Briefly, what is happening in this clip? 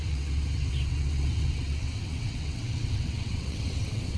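Outdoor ambience: insects chirping steadily.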